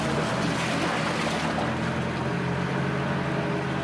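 Diesel engine of a front-end loader running steadily at working revs, with a rougher noise above it that eases about one and a half seconds in.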